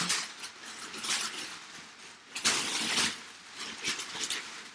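Crumpled brown kraft packing paper rustling and crinkling as hands pull it out of a cardboard box, in several uneven bursts, the loudest about two and a half seconds in.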